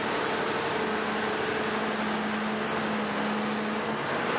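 Cat 374F long-front demolition excavator running with its Cat C15 ACERT diesel engine, a steady loud machine noise with a droning fixed-pitch tone over it that stops about four seconds in.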